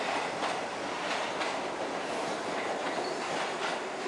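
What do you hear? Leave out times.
R68 subway train pulling out and running past along the platform: a steady, loud rumble of steel wheels with quick clicking over the rail joints.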